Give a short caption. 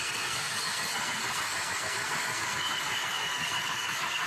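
Cordless Milwaukee 18-volt brushless hammer drills spinning ice augers through thick ice: a steady, loud motor whine over the grinding of the cutting blades.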